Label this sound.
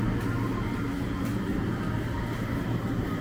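ambient hum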